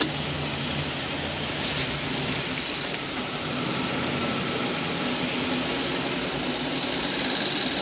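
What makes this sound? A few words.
armoured car engine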